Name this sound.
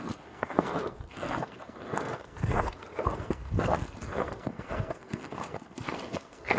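footsteps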